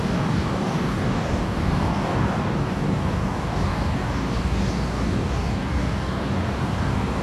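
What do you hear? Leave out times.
Street ambience.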